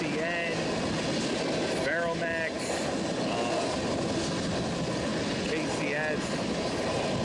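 Empty crude-oil tank cars of a BNSF freight train rolling past at close range: a steady, loud rumble of steel wheels on the rails.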